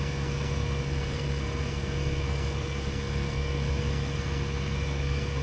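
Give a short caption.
A Piper PA-22-108 Colt's four-cylinder Lycoming O-235 engine and propeller drone steadily in flight, heard from inside the fabric-covered cabin. The pitch and level hold even throughout.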